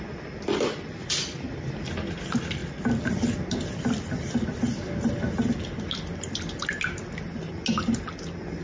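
A silicone spatula stirring flour into milk in a metal pot, knocking and scraping against the pot in quick repeated strokes, about three a second. Two sharper knocks come a little over half a second in.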